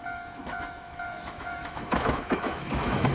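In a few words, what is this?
level crossing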